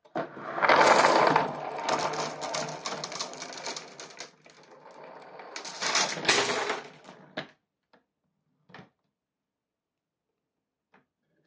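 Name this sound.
marbles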